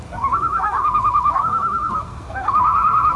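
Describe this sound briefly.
Common loons giving their quavering tremolo call in three bouts.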